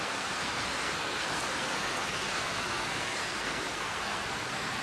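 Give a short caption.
A steady, even hiss of background noise with no calls or distinct events.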